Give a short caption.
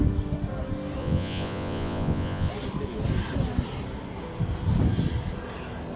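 Jet engines of a British Airways Boeing 747-400 running at low power as it taxis, a steady rumble and whine, with indistinct voices of onlookers over it.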